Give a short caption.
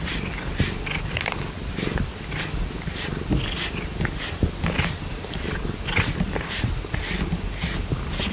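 A cat purring softly up close: a low, steady rumble. Frequent short scratchy ticks run over it as the cat rubs its face and mouth against a plastic bristle brush.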